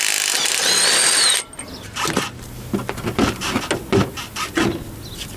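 Impact wrench with a 24 mm socket hammering on a front-suspension bolt, stopping abruptly about one and a half seconds in. Scattered metallic clicks and knocks follow as the loosened parts are handled.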